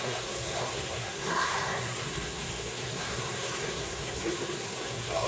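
Steady rushing of water in an alligator exhibit pool, with indistinct voices about one and a half seconds in.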